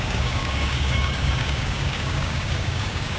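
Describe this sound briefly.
Steady rushing outdoor noise with a heavy low rumble that swells and eases, and faint distant tones above it.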